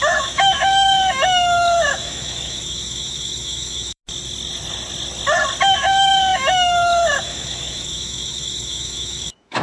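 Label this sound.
rooster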